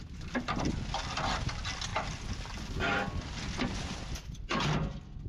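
Corn cobs and crop debris being raked by hand out of a John Deere 9500 combine's rock trap, rattling and knocking down in irregular bursts, the loudest about four and a half seconds in.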